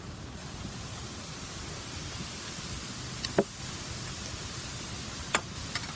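A steady hiss with two sharp knocks, about three and five seconds in, and a few light ticks near the end, as wooden struts are handled.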